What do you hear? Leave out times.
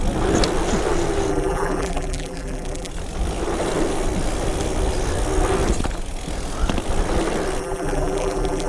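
Mountain bike ridden fast over a wooden bridge and dirt singletrack: steady wind rush over the camera microphone with the rumble of knobby tyres on the trail, in uneven surges, and a few sharp rattles from the bike.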